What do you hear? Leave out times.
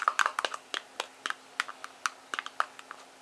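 Metal spoon stirring and scraping in a small container of reconstituted mayonnaise substitute, mixing the freeze-dried cubes with cold water.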